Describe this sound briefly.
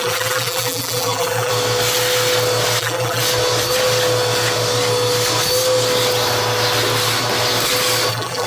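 Bissell vacuum cleaner running steadily with a constant motor whine, its hose sucking up debris from a bare, gritty floor, with brief crackling surges as grit and scraps rattle through several times.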